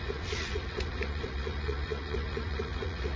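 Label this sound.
RC truck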